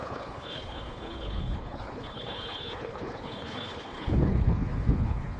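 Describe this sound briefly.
Busy bus-stand traffic: buses and other vehicles running close by, with horns tooting in short tones and voices in the background.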